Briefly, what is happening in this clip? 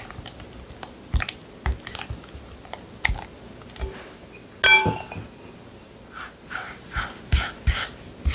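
Rubber spatula working cream cheese and yogurt in a glass bowl: irregular soft wet smacks and scrapes with light taps on the glass.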